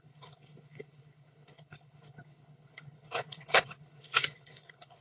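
A few short, sharp clicks and knocks of plastic and a circuit board being handled as a portable Bluetooth speaker is put back together, starting about three seconds in.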